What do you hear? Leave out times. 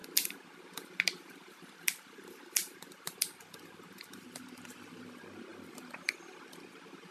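Plastic pry card being worked under a Huawei Y9 2019 phone battery to lever it off its adhesive.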